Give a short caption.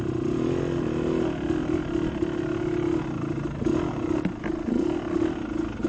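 Dirt bike engine running continuously while the bike is ridden, its revs rising and falling again and again as the throttle is worked.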